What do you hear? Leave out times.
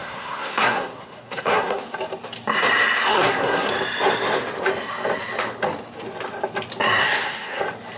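Gloved hand working at a brass Symmons washing machine valve and its braided supply hose in a recessed wall outlet box.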